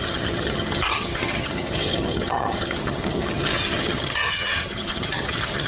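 Metal ladle scooping and pouring sauce into a casserole dish and stirring it through, with several short scrapes and splashes over a steady hiss.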